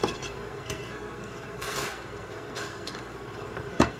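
Spoon and fork clinking and scraping against a plate while eating, a few scattered clinks with a brief scrape about halfway through and the sharpest clink near the end.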